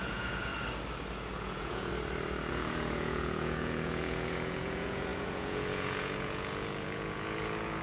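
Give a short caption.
Motor vehicle engines.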